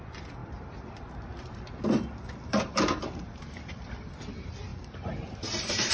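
A metal pizza peel scraping across the baking stone of an Ooni wood-fired pizza oven as it is slid under the pizza, a rasping scrape lasting over a second near the end. A few sharp knocks come about two to three seconds in.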